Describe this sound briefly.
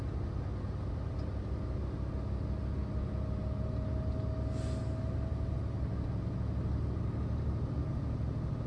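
Transit bus running under way, a steady low engine and drivetrain rumble, with a faint whine that rises in pitch several times as the bus gathers speed.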